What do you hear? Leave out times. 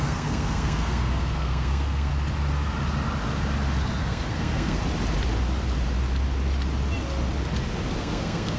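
Steady traffic on wet, slushy streets, with car horns honking: a few short honks.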